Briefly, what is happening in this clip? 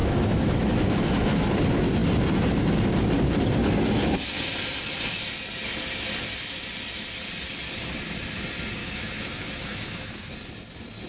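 Diesel locomotive running, heard from inside its cab: a steady low engine rumble with the wheels on the track.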